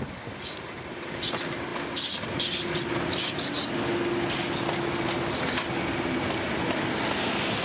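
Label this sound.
diesel locomotive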